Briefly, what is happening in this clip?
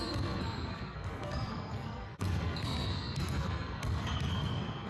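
Basketball dribbled hard on a hardwood gym court during a pickup game, with repeated bounces and short, high sneaker squeaks.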